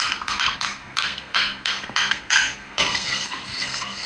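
A metal spoon clinking sharply against a container and pan, about four clinks a second for three seconds, then a soft steady hiss as the soaked sago mixture goes into the hot water.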